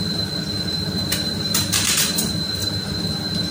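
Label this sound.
knife peeling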